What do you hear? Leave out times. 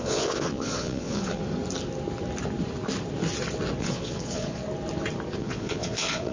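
Close-up eating sounds: a person chewing a mouthful of hand-mixed rice and curry.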